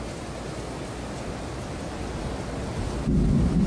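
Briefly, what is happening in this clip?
Heavy rain falling steadily in a thunderstorm, with three short low rumbles of thunder.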